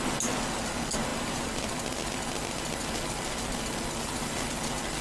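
Two faint, sharp clicks, under half a second in and again about a second in, over low steady room hiss.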